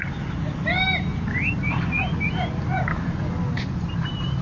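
A string of short bird calls, chirps rising and falling in pitch, several in quick succession over a steady low hum.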